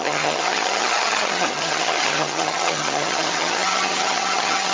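Countertop electric blender running steadily, its motor blending the layered mix of ingredients in the jar; the motor tone wavers a little in the first few seconds, then holds steady.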